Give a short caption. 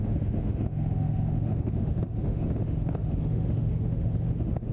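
Indian motorcycle's V-twin engine running steadily at cruising speed, with wind rushing over the microphone.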